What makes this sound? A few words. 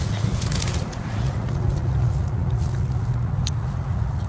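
car engine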